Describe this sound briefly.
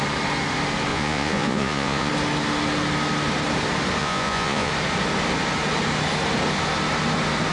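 Inside the cabin of a JR Kyushu 813 series electric train at speed: steady rumble of wheels on rail, with a low motor hum that steps up in pitch a few times as the train gathers speed.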